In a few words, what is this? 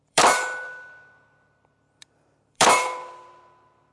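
pistol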